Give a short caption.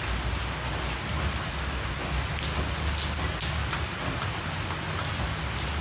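Rain falling steadily.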